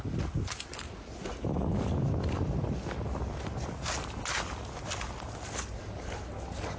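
Footsteps on a concrete walkway, with a few short scuffs and clicks and a low rumble about one and a half seconds in.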